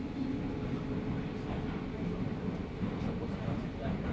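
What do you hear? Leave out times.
Commuter train running, heard from inside the carriage.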